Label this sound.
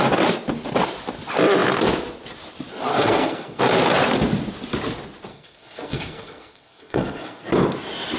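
cardboard box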